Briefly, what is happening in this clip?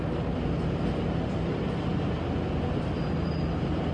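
Schindler hydraulic elevator car travelling down, with a steady low hum and rumble of the ride heard inside the cab.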